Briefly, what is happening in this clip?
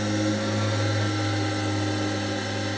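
The internal mechanism of a c1950s Fife Engineering shop-window automaton running: a steady motor hum with whirring gears and cams.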